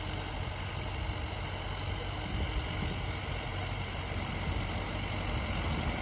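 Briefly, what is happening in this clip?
Farm tractor's engine running steadily as its front-end loader sets a round hay bale onto a trailer.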